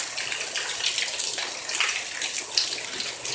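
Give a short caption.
Heavy monsoon thunderstorm rain: a steady hiss of downpour with close drips and splashes.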